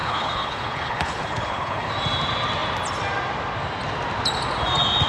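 Din of a large sports hall with many volleyball courts in play: a steady murmur from the crowd and other courts, scattered sharp thuds of volleyballs being hit and bouncing on hardwood, and a few brief high-pitched tones.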